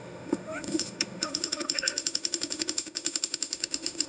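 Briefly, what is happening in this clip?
Kitchen knife chopping onion on a plastic cutting board.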